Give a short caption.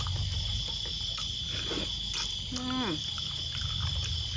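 Steady chorus of crickets and other night insects: several high, even trilling tones held throughout.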